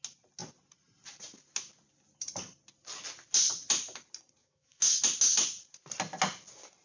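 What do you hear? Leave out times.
Ratchet wrench clicking in short runs of quick strokes, stopping and starting, as bolts are run down and tightened to torque.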